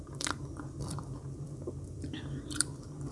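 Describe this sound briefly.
Close-miked chewing of marshmallows: wet mouth sounds with many small clicks and smacks, irregular and spread throughout, over a low steady hum.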